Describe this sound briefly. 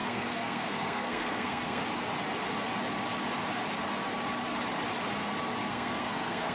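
Hydraulic single-spindle veneer peeling lathe running steadily while it peels face veneer off a turning log: constant loud machine noise with a faint steady hum.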